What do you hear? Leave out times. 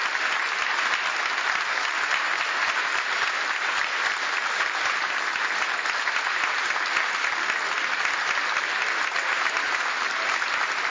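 Concert audience applauding: dense, steady clapping from a full hall that runs on without a break.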